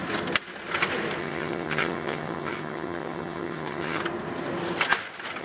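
Table hockey play: irregular sharp plastic clicks and clacks as the puck and rod-turned player figures strike each other and the boards, over a steady hum.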